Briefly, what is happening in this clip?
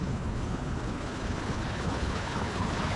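Creek water rushing down narrow cascades and small waterfalls in a rock gorge: a steady, loud rush of white water.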